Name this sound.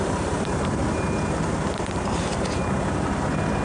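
ambient noise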